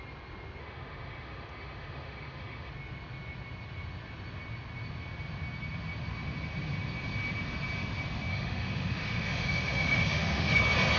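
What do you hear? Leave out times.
Boeing 767-300ER's twin General Electric CF6-80C2 turbofans at takeoff thrust as the airliner rolls down the runway and lifts off.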